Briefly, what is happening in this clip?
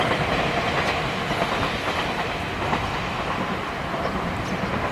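Two-car KiHa 47 diesel railcar passing.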